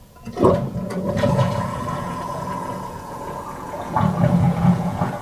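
American-Standard toilet flushing: the tank water rushes out through the flush valve, starting suddenly about half a second in, running steadily, and growing louder again about four seconds in. It is a test flush with a newly fitted universal flapper.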